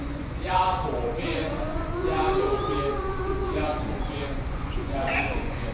大同鄉崙埤村, Yilan County - Children and teachers
Children and teachers, Children are learning inline wheels, Traffic Sound, At the roadside
Sony PCM D50+ Soundman OKM II